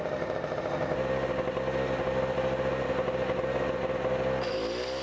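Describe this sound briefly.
Small portable generator's engine running steadily.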